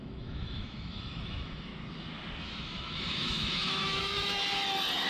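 RC car's 1717 1650kv brushless motor and drivetrain whining at speed, growing steadily louder as the car comes toward and past the microphone. The pitch dips near the end as it passes.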